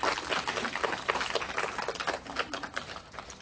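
A small audience applauding; the clapping thins out and stops near the end.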